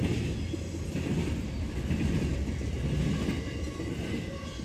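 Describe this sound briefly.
Norfolk Southern double-stack intermodal freight train rolling past, its loaded well cars giving a steady low rumble and a rhythmic clickety-clack of steel wheels over the rail joints and crossing.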